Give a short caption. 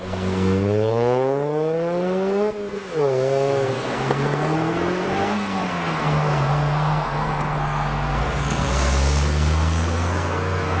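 Supercar engines accelerating hard through the gears.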